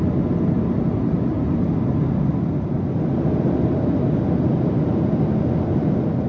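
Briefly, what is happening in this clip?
Steady in-flight cabin noise of a Boeing 737-700 heard from a window seat over the wing: an even, low rush of airflow and CFM56-7B engine noise.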